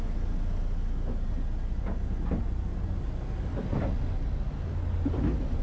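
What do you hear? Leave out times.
Steady low drone of the 61-foot sportfishing boat's diesel engines, heard from inside the cabin, with scattered knocks and clatter.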